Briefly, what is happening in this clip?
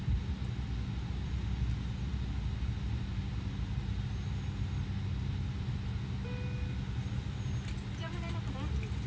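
Steady low mechanical rumble of airport ground machinery, heard from the jet bridge.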